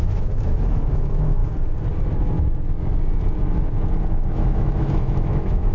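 Lexus LM hybrid's four-cylinder petrol engine at full throttle, droning at near-constant revs while the car accelerates: the CVT automatic gearbox holds the revs steady instead of changing up. Heard inside the cabin.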